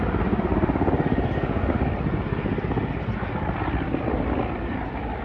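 Firefighting helicopter's rotor and engine, a loud fast chopping beat that starts abruptly just after the start and eases off slightly.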